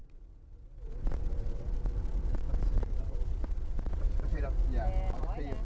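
Low, steady rumble of a car's engine and road noise heard from inside the cabin, with people starting to talk over it near the end.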